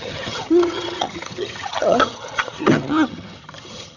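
Water poured from a glass pitcher into a drinking glass, then two sharp clicks and short throaty noises from a person, a little over two seconds in and again near three seconds.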